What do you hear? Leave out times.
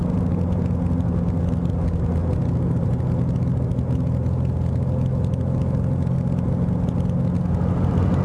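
1964 MGB roadster's 1.8-litre four-cylinder engine under way.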